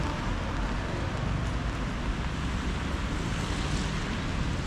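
Rainy city-street ambience: a steady hiss of rain and wet traffic over a low rumble, with no single event standing out.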